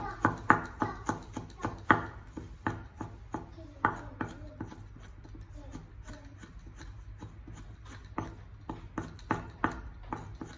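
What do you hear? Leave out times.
Cleaver mincing garlic on a wooden cutting board.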